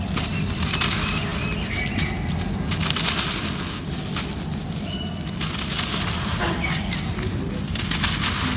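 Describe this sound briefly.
Clumps of dry red soil crushed and crumbled by hand.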